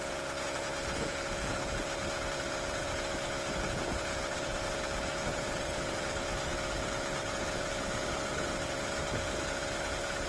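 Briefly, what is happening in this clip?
Small engine of a motorized bicycle running steadily at an even cruising speed, its pitch holding constant.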